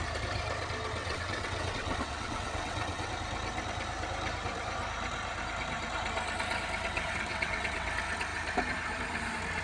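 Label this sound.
tractor engine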